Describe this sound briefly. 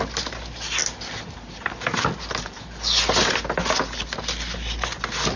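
Paper pages of a spiral-bound sketchbook being turned by hand.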